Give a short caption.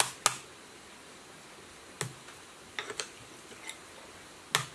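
Hands working the lead wires, insulating sleeving and cotton tape on a freshly wound electric motor stator.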